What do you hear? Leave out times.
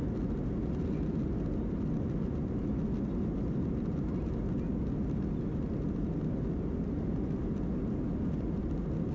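Airbus A321-200's jet engines spooling up to takeoff thrust, heard from inside the cabin behind the wing.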